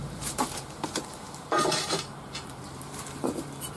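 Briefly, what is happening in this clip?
Clay bricks being set down one by one on an 8 mm steel plate: about five hard clunks of brick on steel.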